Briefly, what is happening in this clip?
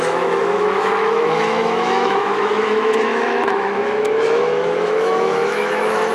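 Ferrari 458 and 488 Challenge race cars' V8 engines running hard on track, several at once. Their pitch climbs through the gears and drops on lifts and downshifts, over and over.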